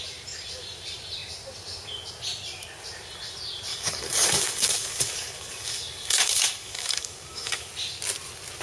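Rustling and crunching of leaves and brush as a person moves through undergrowth. A cluster of sharp crackles comes about four seconds in, the loudest about two seconds later, with faint bird chirps before them.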